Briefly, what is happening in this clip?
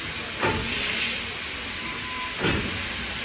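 Steam locomotive, BR Standard Class 4 4-6-0 No. 75069, standing in steam on a turntable: three sharp knocks and a short hiss of steam.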